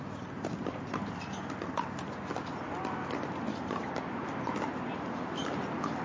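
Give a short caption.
Pickleball paddles striking plastic pickleballs in rallies.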